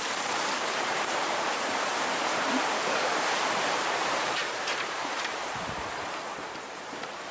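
Heavy downpour of rain, a dense steady hiss that eases a little over the last few seconds, with a sharp click near the end.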